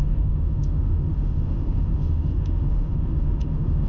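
Steady low rumble of a car cruising at about 40 km/h, engine and tyre noise heard from inside the cabin, with a few faint clicks.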